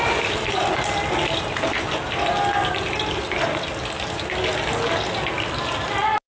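Breaded chicken drumsticks deep-frying in hot oil in an aluminium karahi, sizzling steadily with scattered crackles and pops. The sound cuts off suddenly near the end.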